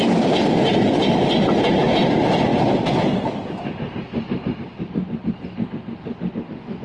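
Steam train running past, its rhythmic beats about three a second fading away as it recedes. About three and a half seconds in, the sound changes abruptly to a fainter, quicker low pulsing of a train.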